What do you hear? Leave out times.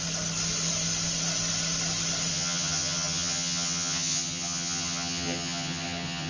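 Roku-Roku Sanyo HC-658 high-speed vertical machining center running.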